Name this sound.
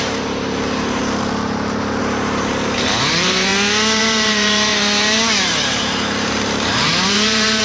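chainsaw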